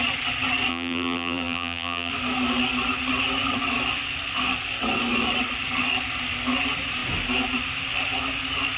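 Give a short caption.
Steady forest ambience: a continuous high insect drone.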